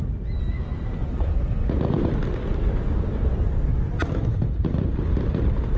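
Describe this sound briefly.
Fireworks going off.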